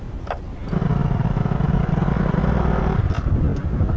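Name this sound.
motorcycle engine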